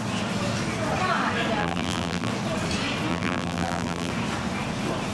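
Busy restaurant background: people talking at surrounding tables over a steady low hum.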